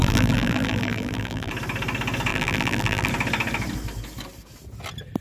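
Kubota compact tractor's diesel engine throttled up and running hard as the tractor turns around, easing off about four and a half seconds in.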